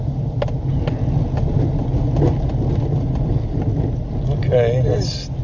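Steady low rumble of a car driving slowly, heard from inside the cabin, with a few light clicks. A short voice sound comes near the end.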